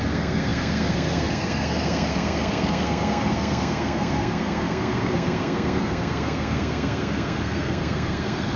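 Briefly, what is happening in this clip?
Farm tractors' diesel engines running in a steady low drone as the tractors drive slowly past one after another.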